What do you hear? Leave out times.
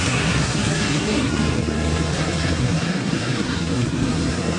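Motorcycle engines passing close at low speed over a railway level crossing, mixed with the engine of an approaching yellow Mitsubishi light truck: a steady, loud blend of engine hum.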